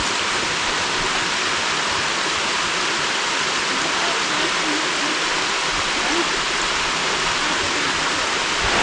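Steady rushing of a forest creek, growing louder about eight and a half seconds in.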